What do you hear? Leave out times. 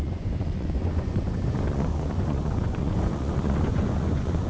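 Rushing airflow buffeting the microphone of a glider-mounted camera in hang-glider flight.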